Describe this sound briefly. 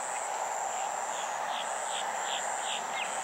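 Outdoor ambience of insects trilling at a high pitch, the trill coming and going, with many quick high chirps of small birds scattered through it over a steady hiss.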